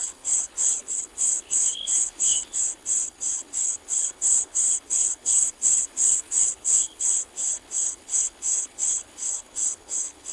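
Greater coucal nestlings begging at the nest as a parent feeds them: a rhythmic run of high-pitched pulses, about three a second, growing louder and then fading toward the end.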